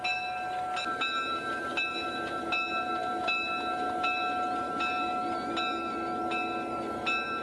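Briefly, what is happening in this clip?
Diesel locomotive running, with a steady whine over the engine noise.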